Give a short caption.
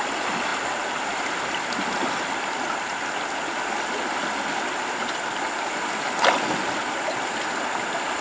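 Shallow river running over stones, a steady rush of water.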